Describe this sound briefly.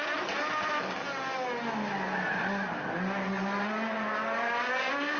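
Renault Clio Super1600 rally car's 1.6-litre naturally aspirated four-cylinder engine revving hard, climbing and dropping in pitch again and again as the driver accelerates, shifts and brakes through tight turns, with tyres squealing on the tarmac.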